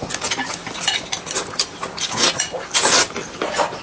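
Two people eating noodles with chopsticks: a string of short, irregular slurps and clicks of chopsticks against ceramic bowls.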